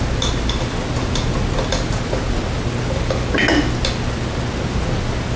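Light, scattered metallic clicks and taps from hand tools and carburetor parts as the carburetor of a 1972 Honda CT90 is worked loose by hand. There is one louder clatter about three and a half seconds in.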